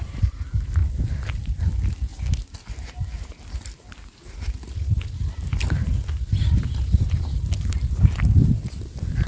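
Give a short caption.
Wind buffeting the microphone in an uneven low rumble, with footsteps crunching on a stony dirt road as people walk.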